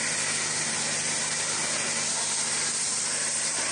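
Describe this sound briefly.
Hot-water pressure washer running steadily, its wand spraying with an even hiss over a constant low engine hum.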